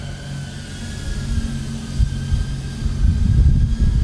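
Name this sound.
rumble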